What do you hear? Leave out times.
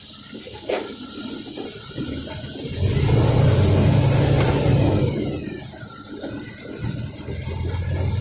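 Inside a semi-truck cab: a steady rushing hiss throughout.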